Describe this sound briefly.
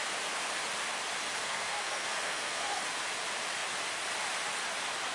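Steady rushing noise of breaking waves and surf, even and unbroken throughout.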